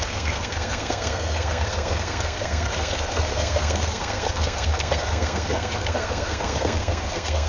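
Steady rush of water pouring from a pipe outlet into a shallow pool, with a low rumble underneath.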